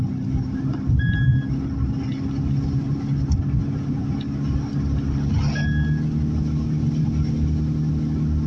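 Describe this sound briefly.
Car engine hum and tyre-on-road noise heard from inside the cabin while driving.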